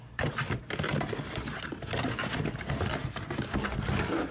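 Cardboard drone box and its paper inserts being handled and pulled open: a dense run of rustling, scraping and tapping that starts about half a second in.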